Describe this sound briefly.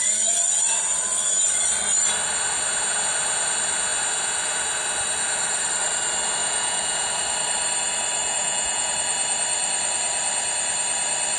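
Leaf Bike 48 V 1500 W direct-drive brushless rear hub motor spinning a 26-inch wheel with no load.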